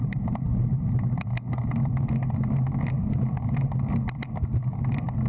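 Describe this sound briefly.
Wind rushing over a bike-mounted action camera's microphone while riding at race speed in a pack of road cyclists. This is a loud, steady low rumble.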